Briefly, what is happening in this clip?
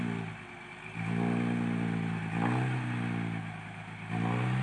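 Diesel engine of a dump truck revving up and down in repeated surges as the truck works in loose sand.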